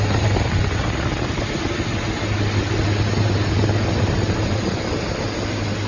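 Diamond DA42 Twin Star's engine and propeller drone heard in flight: a steady deep hum over an even hiss.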